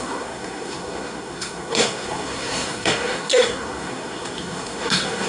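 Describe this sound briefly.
Forks clinking and scraping against plastic plates while noodles are eaten.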